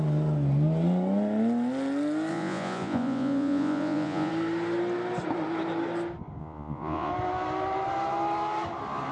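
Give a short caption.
Porsche 911 GT3 rally cars (997 and 996) passing one after another, three in turn, their flat-six engines revving high. The engine note drops and climbs as each car brakes with downshifts and accelerates away through the gears.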